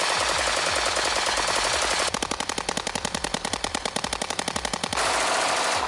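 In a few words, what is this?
submachine gun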